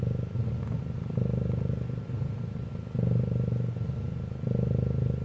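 Bengal cat purring quietly and steadily, the purr swelling and easing in turns with its breathing, every second or so.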